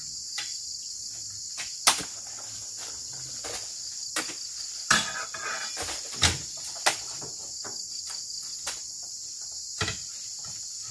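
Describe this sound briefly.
Irregular thuds and knocks as oil palm fruit bunches are lifted on spiked poles and thrown into a small lorry's cargo bed, over a steady high-pitched insect drone.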